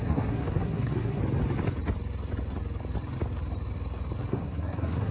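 Single-cylinder engine of a 2003 Royal Enfield Bullet running under way, a steady rapid thumping beat. The engine note eases off slightly about two seconds in and builds again near the end.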